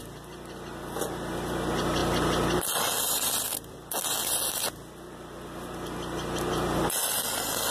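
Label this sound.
welding arc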